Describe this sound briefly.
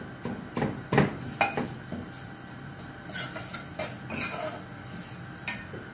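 Metal ladle scraping and clinking against a metal saucepan as vermicelli is stirred continuously while it roasts in ghee, so it does not burn.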